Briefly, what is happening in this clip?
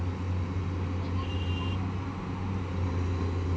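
Diesel engines of Komatsu PC210 hydraulic excavators and a heavy tipper truck running under load in a steady low drone.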